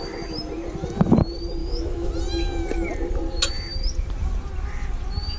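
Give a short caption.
A cat meows a few times, thin and high.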